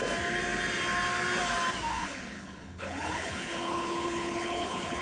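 Small handheld cordless vacuum running with a steady motor whine. It is switched off about one and a half seconds in and winds down, then is switched back on about two and a half seconds in, its whine rising as the motor spins up.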